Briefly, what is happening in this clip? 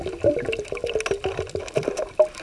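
Underwater sound through the diving camera's housing.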